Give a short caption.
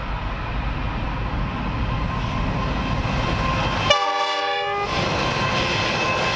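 Three NR class (GE Cv40-9i) diesel-electric locomotives hauling a container freight train approach. Their engine rumble grows steadily louder as they draw near.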